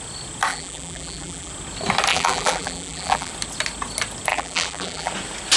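Scattered light clicks and taps of multimeter probe tips and leads being handled and touched against golf-cart battery terminals, with a short cluster of them about two to two and a half seconds in.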